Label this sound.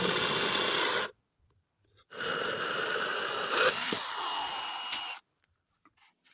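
drill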